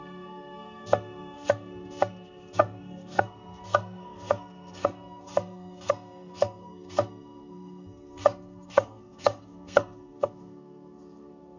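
Chef's knife cutting stacked raw potato slices into thin strips on a wooden cutting board: sharp knocks of the blade on the board about twice a second, a short pause past the middle, then five more, over a steady low hum.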